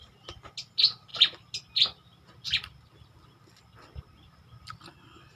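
A person chewing food close to the microphone: a quick run of short, wet lip-smacks and mouth clicks in the first three seconds, then a few fainter ones.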